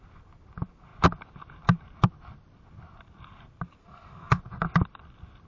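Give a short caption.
Irregular clicks, knocks and scrapes of fishing gear and clothing being handled close to the microphone, over a faint steady rush of river water.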